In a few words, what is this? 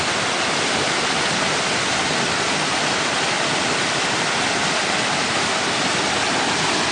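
running water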